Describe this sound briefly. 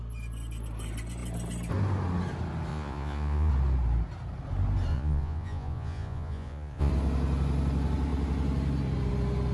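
Diesel engine of heavy earth-moving machinery running hard and steadily. Its note shifts up and down several times as the load changes.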